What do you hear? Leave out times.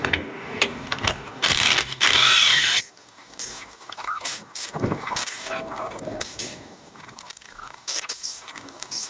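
Cordless power tool spinning a socket on the hydrant's bonnet bolts in three short trigger bursts, each winding down in pitch as it stops.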